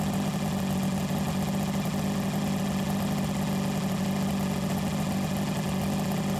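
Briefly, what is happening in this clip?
1976 Mercury inline-six two-stroke outboard idling steadily.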